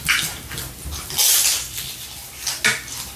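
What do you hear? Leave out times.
Close-miked chewing of a fried shrimp egg roll: the crisp wrapper crackling and crunching between the teeth.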